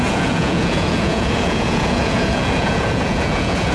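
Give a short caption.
Freight cars of a Union Pacific mixed freight train rolling past: a steady, loud rumble of steel wheels on the rails.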